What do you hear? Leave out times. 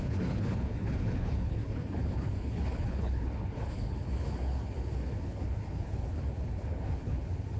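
TTC Toronto Rocket subway train running between stations, heard from inside the car: a loud, steady low rumble of wheels on rail and traction motors.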